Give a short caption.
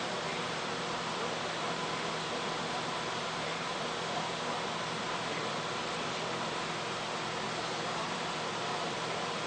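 Steady whir and hum of computer cooling fans from a benchmarking rig under full load.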